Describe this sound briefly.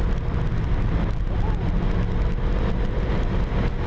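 VW Polo's engine running at steady, moderate revs, heard from inside the cabin together with road noise.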